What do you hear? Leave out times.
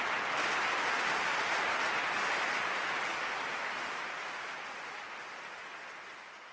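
Concert audience applauding.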